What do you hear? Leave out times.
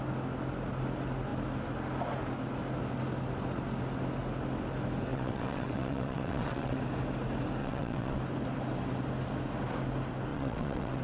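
Steady low drone and rushing noise of a car, heard from inside the cabin with a window rolled down.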